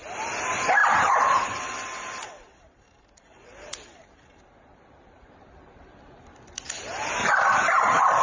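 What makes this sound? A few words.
dog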